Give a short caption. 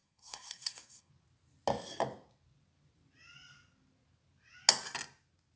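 A quick run of about nine sharp clinks and knocks of hard objects, dish- or utensil-like.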